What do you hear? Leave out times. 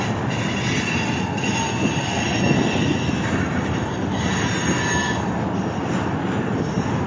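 Loaded freight cars of a steel train rolling past with a steady rumble of wheels on rail. High-pitched wheel squeal comes and goes as the wheels grind through the curve of the wye.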